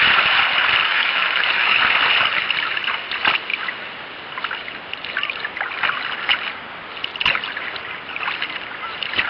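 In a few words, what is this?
kayak paddle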